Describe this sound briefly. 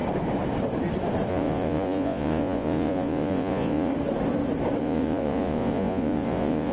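Meitetsu 7000 series Panorama Car electric train running along the track, heard from inside its front observation cabin.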